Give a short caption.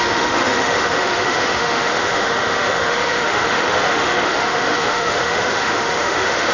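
Diesel engines of a truck-mounted borewell drilling rig and its compressor truck running steadily, a constant loud hum and noise with no distinct hammer beats.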